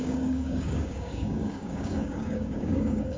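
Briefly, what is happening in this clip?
A NefAZ 5299 city bus under way, heard from inside the passenger cabin: its Mercedes-Benz M906 LAG natural-gas engine running with a steady low hum over a rumble of road and tyre noise.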